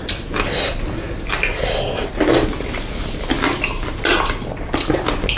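Plates, bowls and cutlery clinking and tapping at a dinner table as food is scooped up, in scattered short knocks with one sharper clink a little past three and a half seconds in.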